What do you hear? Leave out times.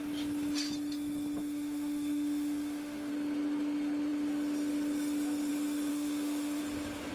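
Electric blower feeding a brick-and-mud forge, running with a steady hum of one pitch.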